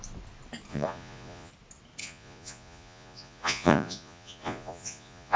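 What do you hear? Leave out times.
Noodles being slurped and chewed close to the microphone: irregular short slurps, smacks and clicks.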